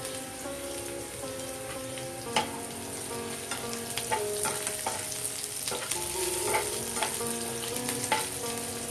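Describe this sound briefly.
Sliced onions, green chillies and curry leaves sizzling in hot oil in a nonstick frying pan.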